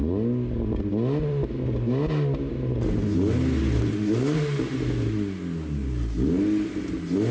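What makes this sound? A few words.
car exhaust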